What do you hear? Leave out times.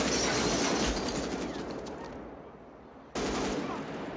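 Sustained automatic rifle fire from several guns, shot after shot with no break.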